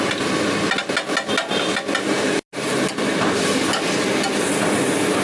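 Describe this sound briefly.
Flat metal spatula striking and scraping a large iron tawa griddle, chopping and mashing onion, tomato and masala: irregular sharp clinks over a steady hiss.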